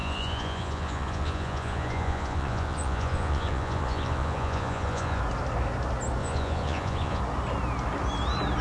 Soundscapes > Nature
Morning ambience with some traffic and framing of thr new house on top of the hill 07/20/2023
coutryside, farm, morning